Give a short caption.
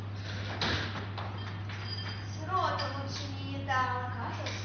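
Voices speaking quietly in a large hall over a steady low electrical hum.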